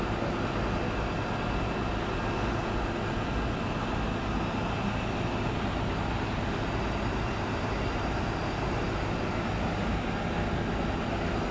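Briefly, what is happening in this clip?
The diesel engine of a Zoomlion 70-meter truck-mounted concrete pump running steadily, powering the hydraulics that unfold the boom.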